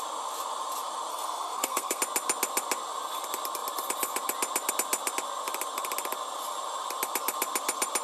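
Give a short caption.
Hand hammer striking a red-hot steel bar on an anvil, drawing out stock for a hammer eye drift.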